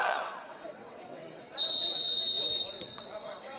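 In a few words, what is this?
whistle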